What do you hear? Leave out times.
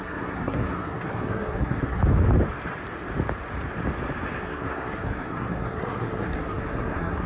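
Hurricane-force wind gusting hard, buffeting the microphone, with wind-driven heavy rain.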